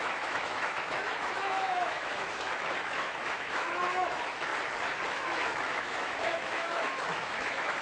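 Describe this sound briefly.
Studio audience applauding steadily, with scattered voices calling out over the clapping.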